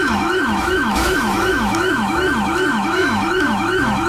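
Police car siren in a fast yelp, sweeping up and down about four times a second.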